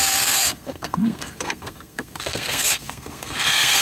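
DeWalt cordless screwdriver motor whining as it drives a screw, running briefly, then stopping for a few small clicks of handling, then starting again about three and a half seconds in. The screw fails to catch in its hole.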